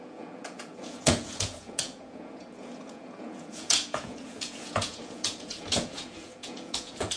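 Irregular sharp taps and knocks of steps on a hard floor, about a dozen in all, the loudest about one and three and a half seconds in.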